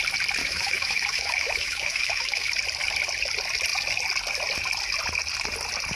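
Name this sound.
waterfall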